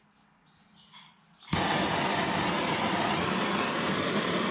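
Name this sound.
blowtorch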